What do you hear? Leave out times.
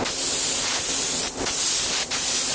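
Sagola gravity-feed spray gun spraying clear coat: a loud, even hiss of atomising air in bursts as the trigger is pulled and released.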